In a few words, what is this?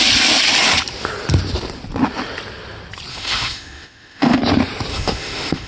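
hose spray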